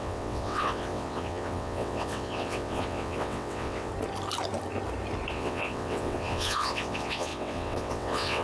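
Close-miked mukbang eating of a whole cooked cuttlefish in spicy sambal: the squid flesh is squeezed and pulled apart by hand, then bitten and chewed. The sound is wet squishing, with scattered sticky smacks and clicks and a few louder bites.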